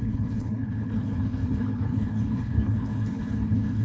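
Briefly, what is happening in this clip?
2006 Dodge Charger's engine idling steadily, a low rumble from the exhaust tips. It is running to burn off a Sea Foam treatment that has soaked in the intake, the stage at which the exhaust turns smoky.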